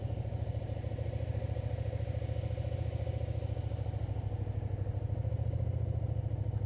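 Motorcycle engine running at low revs with a steady, rapid throb as the bike is ridden slowly. It gets slightly louder about four and a half seconds in.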